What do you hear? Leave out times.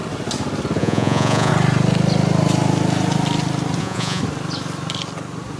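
A motor vehicle's engine passing by.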